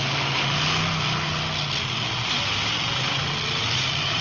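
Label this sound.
car engine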